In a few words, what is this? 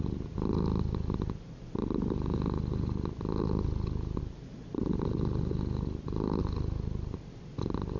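cat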